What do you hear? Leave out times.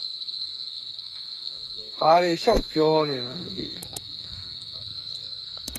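A steady, high-pitched trill of night insects, like crickets, with a man's voice breaking in briefly a few times.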